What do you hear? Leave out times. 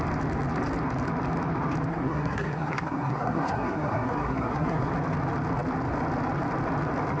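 Steady wind rush buffeting the microphone of a camera on a racing bicycle moving at speed, mixed with the hum of tyres on the road.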